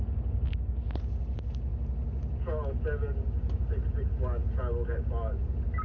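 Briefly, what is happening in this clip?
Cat D11T bulldozer's diesel engine idling steadily, a low drone heard inside the cab while the machine is parked. Intermittent two-way radio chatter sounds over it.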